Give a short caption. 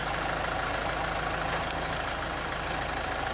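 Kubota L4701 tractor's diesel engine running steadily.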